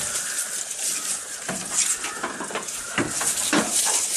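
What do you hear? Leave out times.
Goats eating fresh green grass leaves: many short crunching bites and tearing of the stems over a continuous rustle of the leaves being pulled about.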